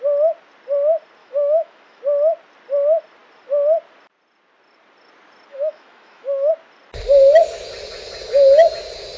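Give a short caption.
Brown hawk-owl (brown boobook) calling.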